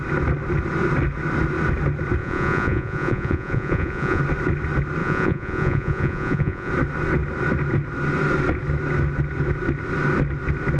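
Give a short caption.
Speedboat engine running at high, steady speed under way, with the rush of wind and water around the hull.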